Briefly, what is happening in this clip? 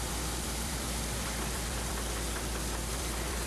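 HDD drill rig running, with a water hammer (water-driven down-the-hole percussion hammer) hammering rapidly and continuously as it drills.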